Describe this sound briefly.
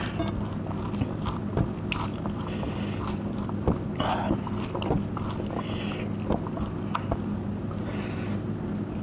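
Close-up eating sounds of a person chewing rice and curry eaten by hand: wet chewing and mouth noises with scattered crunchy bites and sharp clicks. A steady low hum runs underneath.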